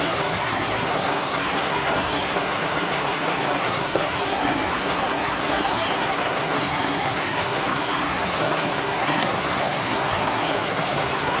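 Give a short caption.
Small rain-swollen stream rushing and burbling over a riffle, a steady water rush. A few faint, short, high chirps of songbirds now and then above it.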